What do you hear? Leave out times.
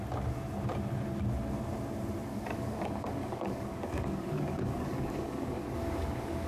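O gauge model tank locomotive running under DC control: its small electric motor gives a steady whine, and its wheels click and clack irregularly over rail joints and points.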